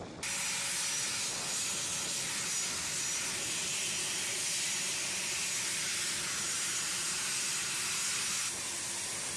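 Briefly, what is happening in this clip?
A-10 Thunderbolt II's General Electric TF34 turbofan engines running on the ground: a steady loud hiss with faint whining tones, its character changing abruptly a few times.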